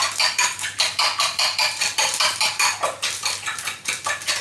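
Eggs being beaten with a metal utensil in a ceramic bowl: quick, even clicks of metal striking the bowl, about five a second.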